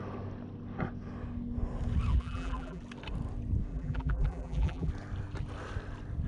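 Wind rumbling and thumping on the microphone while a spinning reel is cranked and a small snagged paddlefish splashes at the surface, over a steady low hum.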